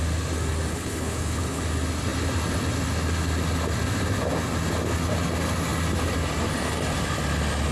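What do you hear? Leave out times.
Off-road 4x4 engine running steadily, growing gradually louder.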